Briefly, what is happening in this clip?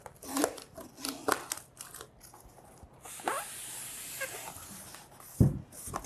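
Cardboard box flaps being opened and handled: scattered scrapes and clicks of cardboard.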